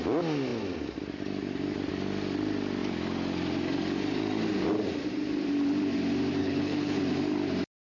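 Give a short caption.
Honda CBR600RR's inline-four engine heard on board while riding. It rises in pitch as the bike accelerates, falls back, and rises again.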